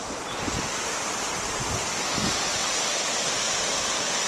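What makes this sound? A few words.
stream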